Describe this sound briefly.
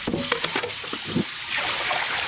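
Kitchen faucet running into a bowl of cut potatoes as they are rinsed to wash off the starch, water splashing in the bowl with a few light knocks.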